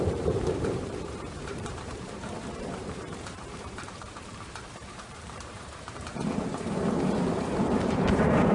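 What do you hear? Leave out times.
Thunderstorm: steady rain with rolling thunder.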